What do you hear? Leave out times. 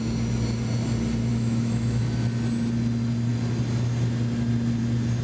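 Boeing 717 cabin noise at a window seat beside a rear-mounted Rolls-Royce BR715 turbofan during the landing approach: a steady low engine drone with a thin high whine above it.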